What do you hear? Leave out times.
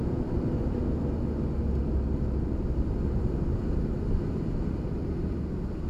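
SsangYong Korando's 2.9-litre five-cylinder turbodiesel running steadily under light load with a low rumble, its pitch rising and falling slightly.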